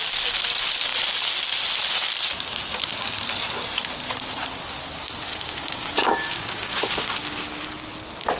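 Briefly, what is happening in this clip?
A whole flour-coated largemouth bass deep-frying in hot oil in a pan.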